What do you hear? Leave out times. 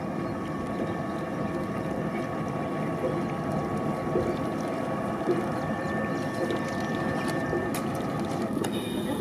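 Fishing reel being cranked steadily to retrieve line, a continuous mechanical gear whirr.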